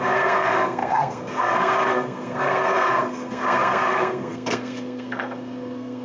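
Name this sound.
machine tool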